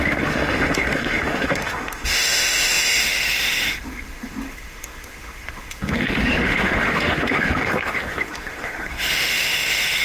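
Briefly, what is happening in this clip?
Scuba diver breathing through a regulator underwater: four breaths in a steady rhythm, each a short high hiss of inhalation through the demand valve and a longer rushing gurgle of exhaled bubbles.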